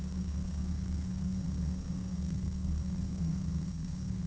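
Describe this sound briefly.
Ikarus C42 microlight's engine and propeller droning steadily in cruise, heard from inside the cockpit as an even low rumble.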